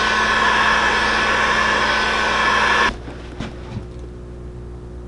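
Electric heat gun blowing steadily with a faint whine, reactivating dried glue on a boot's midsole before the sole is stuck on. It cuts off abruptly about two and a half seconds in, followed by a couple of faint clicks.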